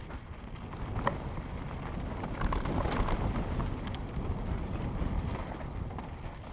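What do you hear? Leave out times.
Wind rushing over the camera microphone and tyres rolling on a dry dirt trail as a mountain bike descends at speed, with scattered sharp clicks and knocks of the bike rattling over bumps.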